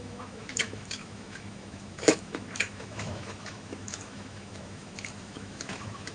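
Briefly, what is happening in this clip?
A person chewing food close to the microphone, with scattered wet mouth clicks and smacks at irregular intervals.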